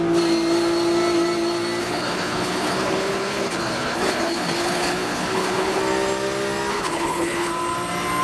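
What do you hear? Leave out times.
Porsche 991.2 GT3 Cup race car's flat-six engine at high revs, heard from inside the cockpit. The note climbs through each gear and drops sharply at each shift, with several up- and downshifts.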